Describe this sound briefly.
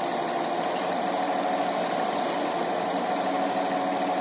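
Truck crane's engine running steadily at a constant speed.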